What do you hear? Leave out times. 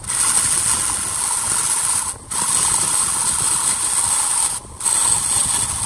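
Wood lathe running with a turning tool cutting the spinning wood.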